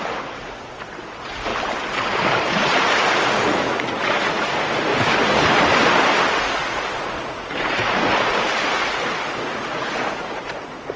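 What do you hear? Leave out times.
Small Chesapeake Bay waves breaking and washing up a sandy shore.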